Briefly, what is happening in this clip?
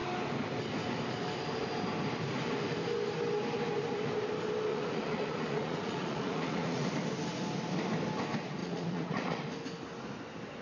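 JR West 201 series electric train pulling out and accelerating past, its thyristor-chopper traction equipment whining with a slowly rising pitch over the rumble of the wheels.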